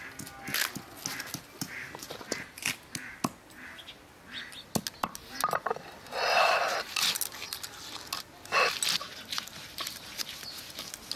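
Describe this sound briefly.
Garlic being crushed and ground on a flat stone slab with a stone roller (sil-batta).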